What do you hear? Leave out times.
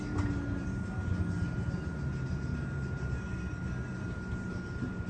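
Solaris Urbino 15 city bus heard from inside the cabin while driving: a steady low engine and drivetrain drone with a thin constant high whine and a few light clicks.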